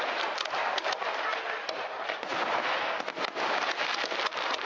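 Aerial fireworks display: a dense, continuous crackle from several overlapping bursts, cut through by many sharp pops.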